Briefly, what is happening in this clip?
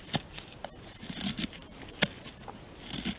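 Knife blade shaving thin curls down a wooden stick to make a feather stick.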